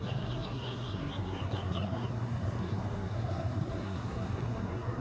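Steady low distant rumble with a songbird singing: a rapid trill of quick repeated notes in the first half, and a shorter trill about two and a half seconds in.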